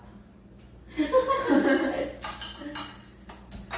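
A short burst of voice, then a string of light clicks and clinks of chopsticks and dishes on the dining table.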